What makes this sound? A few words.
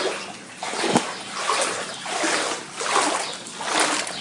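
wading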